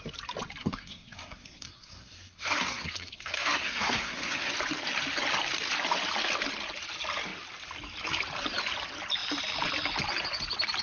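Water pouring and splashing into a pond as grass carp are released into it, the rush starting suddenly about two and a half seconds in after a few light knocks. A thin, high warbling tone near the end.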